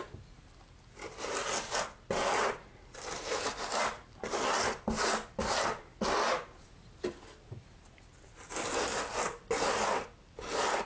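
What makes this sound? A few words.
trowel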